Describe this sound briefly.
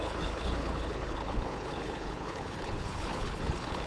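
A motor scooter being ridden along a road: a steady rumble of its engine, mixed with wind and road noise on the microphone.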